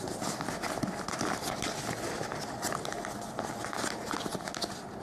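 Glossy paper (papel charol) origami modules rustling and crinkling in the hands as flaps are stretched, tucked inside and folded down, with many small crisp ticks at irregular moments.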